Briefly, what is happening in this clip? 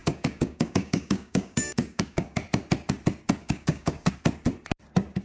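A metal spoon rapidly striking biscuits inside a plastic zip bag on a cutting board, crushing them to crumbs.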